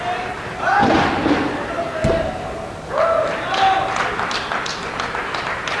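Two dull thumps, the first about half a second in and the second about a second later, over voices echoing in a large hall, followed by a few light taps.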